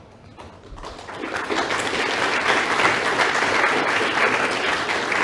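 Audience applauding. The clapping starts about a second in, builds quickly and is thinning out near the end.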